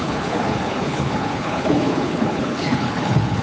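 Steady room noise in a hall during a pause: an even rumble and hiss with a faint steady hum, and a few faint low rustles.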